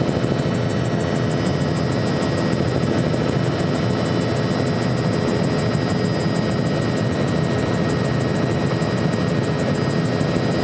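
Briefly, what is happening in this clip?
Helicopter engine and rotor noise heard from inside the cabin in flight: a constant loud drone with steady whining tones over it, unchanging throughout.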